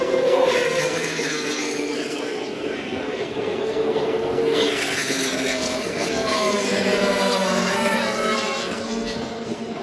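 IndyCar race cars' twin-turbo V6 engines running past on the track, their pitch falling as each car goes by, over crowd chatter.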